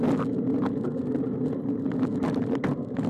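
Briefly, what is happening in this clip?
Steady loud rumble and wind buffeting on the microphone of a camera carried on a bicycle riding a dirt trail, with rattles and jolts from the rough ground.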